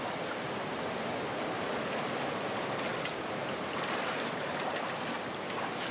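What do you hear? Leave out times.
Steady rush of stream water, with scattered splashes as people wade through it.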